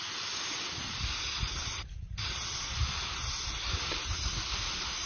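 Aerosol spray-paint can spraying in a steady hiss, stopping for a moment about two seconds in, then spraying again.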